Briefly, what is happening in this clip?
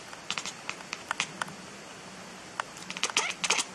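Quick runs of light, sharp clicks and taps in irregular clusters, like keys being pressed on a keyboard.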